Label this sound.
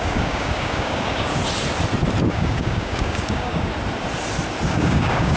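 wind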